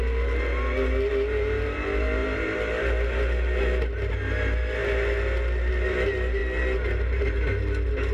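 Race car engine heard from inside the stripped, roll-caged cabin, its revs rising and falling as the car is driven around the track, over a heavy low rumble of road and body noise.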